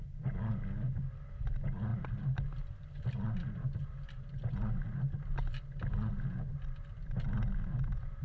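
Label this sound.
windshield wiper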